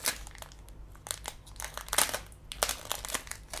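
Thin clear plastic wrapping crinkling in short, irregular bursts as hands work a comic book out of its tight plastic sleeve.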